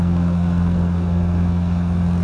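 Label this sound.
airplane engine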